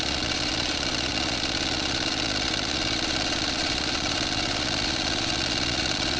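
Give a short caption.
A motor engine running.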